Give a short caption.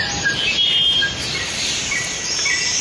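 Forest ambience: many birds chirping and calling over a steady high drone of insects.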